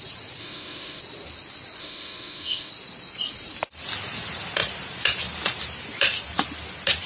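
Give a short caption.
A steady insect chorus, shrill and high on a couple of pitches.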